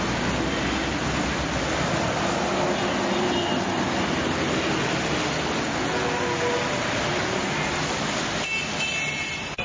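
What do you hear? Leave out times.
Busy city street traffic on a wet road.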